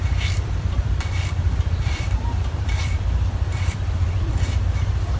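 Potato being sliced on a boti, the floor-mounted curved blade, in short scraping cuts about one a second. Near the end a single sharp clink as slices are dropped into a steel bowl.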